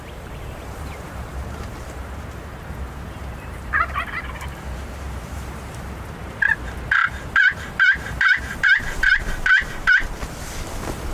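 Wild turkeys calling: a short call about three and a half seconds in, then a run of about ten evenly spaced yelps, roughly three a second, over the last few seconds. A low wind rumble runs underneath.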